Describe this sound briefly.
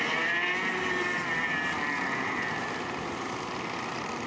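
Racing go-kart engines running hard as karts pass close together, several high engine notes wavering up and down with the throttle.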